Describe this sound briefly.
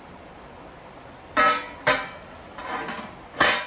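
Metal cookware clanking as a covered cooking pot is uncovered and checked.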